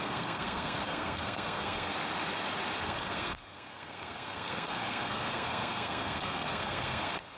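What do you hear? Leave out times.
Steady rain falling into a shallow puddle, an even hiss of drops hitting the water. A few sharp clicks break in, and after each one the rain sound briefly drops away and swells back.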